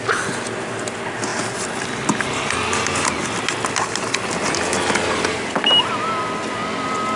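Clatter and knocks of gear being loaded into a car's rear hatch. About six seconds in, a short beep, then the steady motor whine of the Ora Good Cat GT's power tailgate closing.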